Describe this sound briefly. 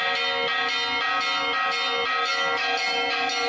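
Bells ringing in a fast, even peal, several tones struck over and over.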